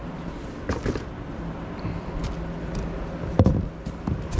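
Small cardboard boxes handled and shifted in a clear plastic tote: scattered knocks and rustles, with one sharper knock about three and a half seconds in, over a steady low hum.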